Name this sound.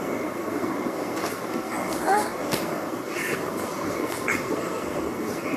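baby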